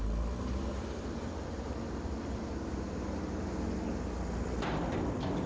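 JCB 3CX backhoe loader's diesel engine running steadily as the machine drives with a loaded front bucket. About five seconds in, a quick series of sharp knocks and clanks, the first the loudest.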